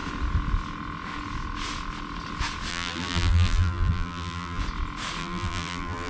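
Bow-mounted electric trolling motor running with a steady whine. Gusts of wind rumble on the microphone, and there is brief rustling from hands handling line and hook about halfway through.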